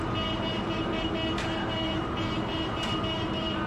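Truck engine running steadily, with a high whine that comes and goes and two sharp knocks about a second and a half apart.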